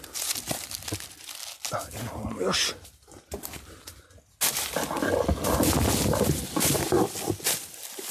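Rustling and crackling of dry leaf litter and twigs underfoot, mixed with handling noise from a moving phone camera. It drops almost silent a little before the middle, then starts again suddenly and louder.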